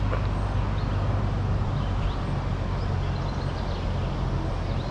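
Open-air ambience: a steady low rumble like distant traffic, with scattered short bird chirps above it.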